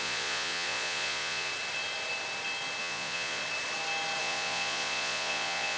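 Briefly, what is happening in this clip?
Three-rail O-gauge model trains running on steel track.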